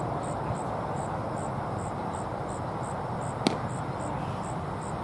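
A pitched baseball smacking into the catcher's mitt with one sharp pop about three and a half seconds in. Underneath, a steady outdoor hum and an insect chirping high and evenly, about three times a second.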